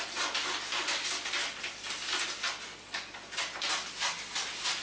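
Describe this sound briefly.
Paper rustling and crackling as sheets are pulled out and leafed through by hand.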